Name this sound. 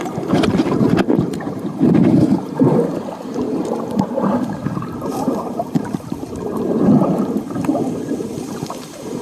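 water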